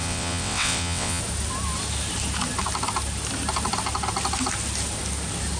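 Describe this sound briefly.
Macaques moving over dry leaf litter: scattered sharp clicks and crackles.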